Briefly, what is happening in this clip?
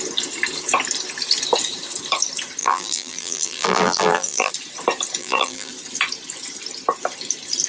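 A wooden spoon taps and scrapes diced onion, bell pepper and garlic off a plastic cutting board into a pan of hot oil, a rapid string of sharp knocks over a faint sizzle.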